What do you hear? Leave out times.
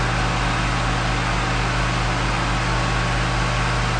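Steady low hum over a constant hiss, with no distinct handling sounds.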